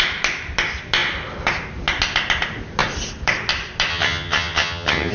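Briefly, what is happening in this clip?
Chalk writing on a blackboard: quick runs of sharp clicks and taps as the chalk strikes and moves across the board.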